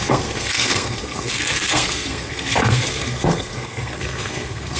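Shredded cabbage tipped from a glass bowl into a pan of stew, rustling and landing in about five soft knocks over a steady hiss.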